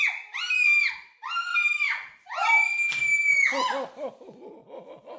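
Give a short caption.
Screaming.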